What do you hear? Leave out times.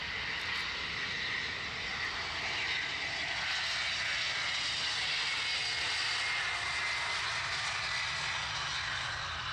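Antonov An-178's two D-436 turbofan engines at takeoff power as the jet rolls down the runway and climbs away.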